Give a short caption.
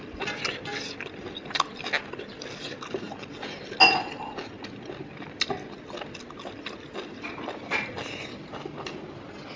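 Fingers mixing rice on a metal plate, with eating and chewing sounds.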